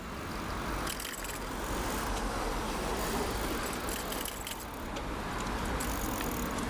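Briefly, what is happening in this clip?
A bicycle chain lock wrapped on the bike rattles and jangles continuously as the bike rides over paving, mixed with the noise of cars passing on the road.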